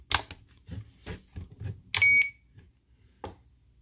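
FrSky Taranis Q X7 radio transmitter being handled on start-up as its switch warning is cleared: a series of sharp clicks, with one short beep from the radio about two seconds in.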